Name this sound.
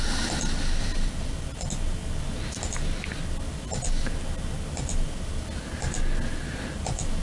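computer mouse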